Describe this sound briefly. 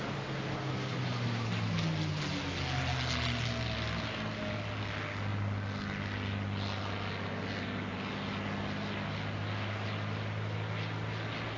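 P-51D Mustang's Packard Merlin V-12 engine and propeller running in an aerobatic display, over a steady hiss.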